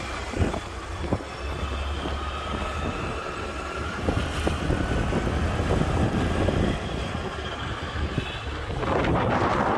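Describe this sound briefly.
Riding a motorbike through city traffic: steady engine, tyre and wind rumble on the microphone.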